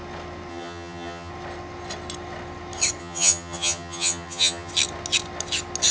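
Hardness test file (Tsubosan HRC65) scraped in quick strokes across the edge of a freshly quenched Damascus san-mai knife blade, testing whether the steel has hardened. The strokes start about three seconds in and come about five a second.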